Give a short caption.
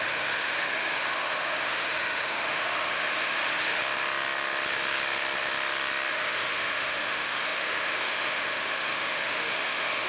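Ryobi cordless impact driver hammering continuously as it drives a long lag screw into a wooden log round through a socket, the socket skipping on the screw head.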